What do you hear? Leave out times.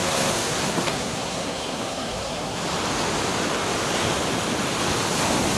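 Small Baltic Sea waves breaking and washing up a sandy beach.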